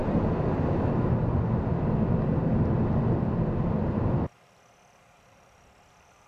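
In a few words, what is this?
car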